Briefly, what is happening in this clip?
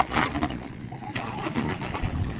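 Mahindra Scorpio's diesel engine running at low revs as the SUV creeps down a sandy dirt ledge.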